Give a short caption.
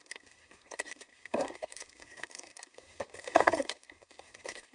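Fingertips rubbing Tan-Kote leather finish into a dyed leather cuff strap and shifting it on a cutting mat.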